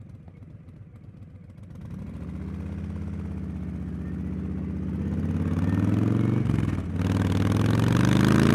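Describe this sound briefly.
Harley-Davidson Street Bob 114's Milwaukee-Eight V-twin through a Cobra Neighbor Hater slip-on exhaust, riding with the revs rising and falling.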